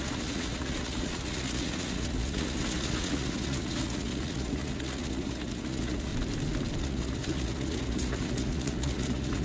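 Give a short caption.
Steady noise of a car driving on a wet road in the rain, heard from inside the cabin: engine and tyre noise.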